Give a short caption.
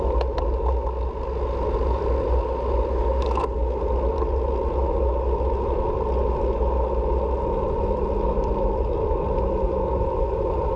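Steady wind and road noise from riding a bicycle, a constant loud low rumble that runs without a break.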